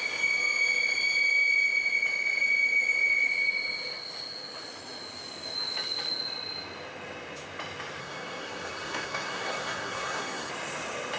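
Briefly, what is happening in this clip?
Container wagons of a double-stacked freight train rolling past, their steel wheels running on the rails with high, drawn-out squeals.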